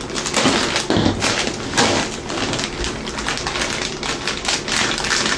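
Clear plastic bag of paintballs being handled and opened by hand: irregular crinkling and crackling of the plastic with small clicks, the sharpest about two seconds in.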